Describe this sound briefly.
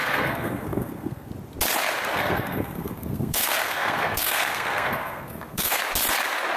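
Kel-Tec Sub-2000 carbine being bump-fired: short, rapid strings of semi-automatic shots with pauses between them, each string trailing off in echo.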